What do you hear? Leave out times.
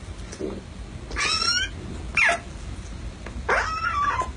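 Kitten mewing.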